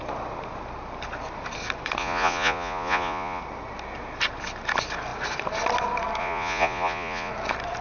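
Scattered sharp clacks and knocks of a hockey game on an indoor sport-court rink: sticks, puck and boards, over the hall's steady hum, with a short pitched sound about five and a half seconds in.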